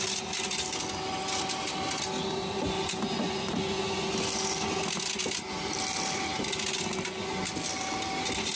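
Vacuum cleaner running steadily with a high whine, its hose sucking shattered window glass out of a car door, the glass pieces clicking and rattling irregularly as they are drawn in.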